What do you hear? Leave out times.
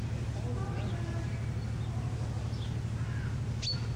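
Scattered faint bird calls over a steady low hum.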